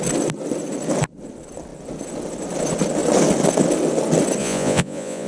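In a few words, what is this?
footsteps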